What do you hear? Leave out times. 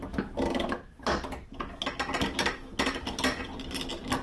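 Clamp fittings being slid, set and adjusted on galvanized steel strut-channel clamp bars.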